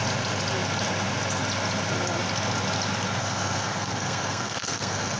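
Potato slices deep-frying in hot oil: a steady sizzle with constant small crackles. A sharp clink sounds near the end.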